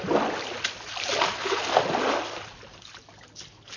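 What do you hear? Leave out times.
Water splashing and trickling in irregular bursts as African bush elephants drink in a river's shallows, dipping their trunks and stirring the water with their feet.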